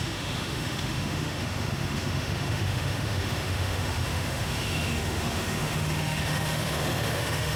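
A steady low engine-like hum, with a few faint short high chirps over it.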